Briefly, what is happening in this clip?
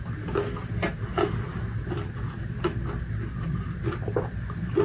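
A metal spoon scooping ice cream from a paper McFlurry cup, giving faint, scattered clicks and taps several times.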